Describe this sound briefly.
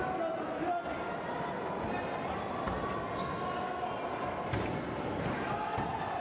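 Fencers' footwork on the piste: repeated short thuds and knocks of feet landing and stamping, over indistinct voices echoing in a large hall.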